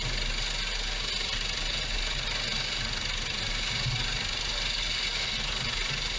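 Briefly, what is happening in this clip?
Small boat's engine running steadily.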